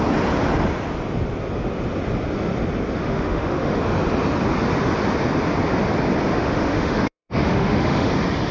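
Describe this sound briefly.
Ocean surf breaking and washing up the beach in a steady rushing roar, with wind rumbling on the microphone.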